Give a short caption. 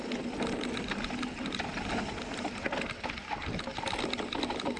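Mountain bike riding fast down a rough dirt and rock trail: tyres crunching over gravel with a steady stream of rattles and clacks from the chain and frame.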